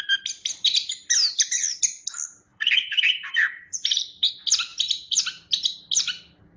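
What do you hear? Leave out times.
Chestnut-capped thrush (anis kembang) singing a rapid, varied run of high chirps, trills and whistles.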